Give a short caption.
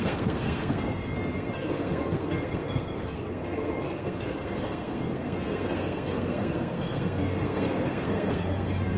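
Circus train's passenger cars rolling steadily through a road grade crossing, wheels running on the rails.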